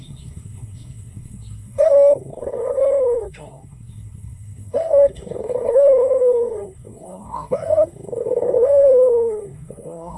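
White Barbary dove (puter) cooing: a series of long rolling coos, each rising sharply at the start and falling away at the end, broken by short notes, beginning about one and a half seconds in.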